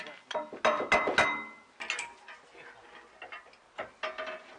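Steel hand tools clinking and knocking against the steel parts of a round baler during a roller bearing repair: a cluster of sharp, ringing metal strikes about a second in, then lighter clicks and a ringing note near the end.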